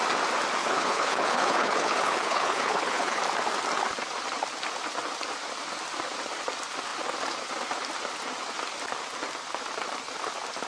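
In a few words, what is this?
rain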